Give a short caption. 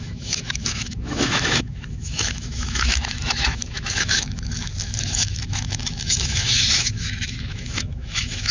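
CubicFun foam-board 3D puzzle pieces being handled and fitted together: frequent small clicks, creaks and scrapes as tabs are pushed into slots, with a few louder knocks.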